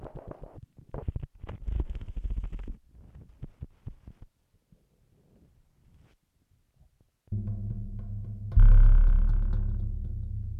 Knjižnica Franceta Bevka, Nova Gorica, Slovenija - Zvoki notranje knjižnične ograje poleg stopnic
A recording of a stair fence.
Recorded with my friends homemade contact microphone and Sony PCM-M10.